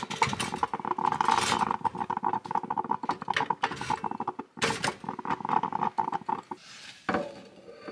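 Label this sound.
coffee maker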